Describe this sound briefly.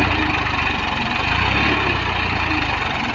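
Massey Ferguson 241 DI tractor's three-cylinder diesel engine running under load in deep wet mud, its note rising and falling several times as the driver works the throttle.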